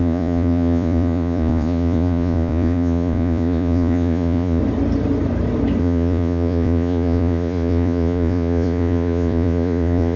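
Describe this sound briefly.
Aquarium water bubbling and trickling steadily over a steady low hum from the tank's pump.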